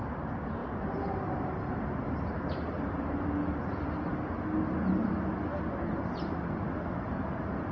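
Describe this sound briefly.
Steady outdoor background rumble with a few faint, short, high bird chirps scattered through it.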